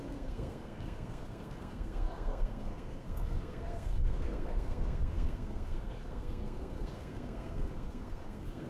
Aosta AO, Italia - Rue Croix de Ville
Enregistrement dans la rue Croix de Ville, Centre de la Ville d'Aoste. Piétons, pas, fontaine, voix, oiseaux. Eté 2013
VDA, Italia, European Union, 17 June, 15:00